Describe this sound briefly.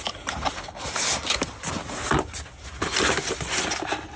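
Cardboard packaging being handled as a box is opened and its contents slid out: irregular scrapes, clicks and rustling of cardboard and a crinkly non-woven fabric bag.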